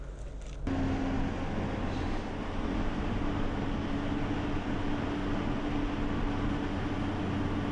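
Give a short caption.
Caterpillar 320C hydraulic excavator's diesel engine running steadily under load while its bucket and thumb push on a dead tree.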